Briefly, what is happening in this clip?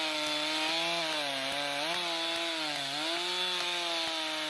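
Stihl chainsaw cutting at full throttle through a thick log, its pitch dipping and rising as the bar loads in the wood.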